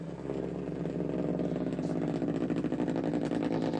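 Duncan Wizzzer spinning top running on a hard tabletop: a steady drone with a rapid buzzing rattle that grows louder.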